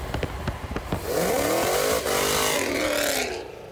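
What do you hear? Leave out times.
Dodge Charger with a supercharged 426 V8 accelerating hard on a highway, heard from a car alongside. The engine pitch sweeps up and falls back several times as it pulls through the gears.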